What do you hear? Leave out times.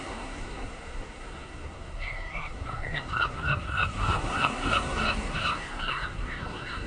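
Sea waves washing onto a beach: a steady surf hiss that swells and ebbs.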